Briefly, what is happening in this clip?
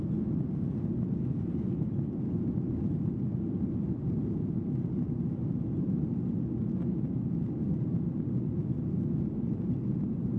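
Boeing 737-800 at takeoff power, heard inside the cabin over the wing: a loud, steady jet-engine and runway rumble as the airliner accelerates down the runway.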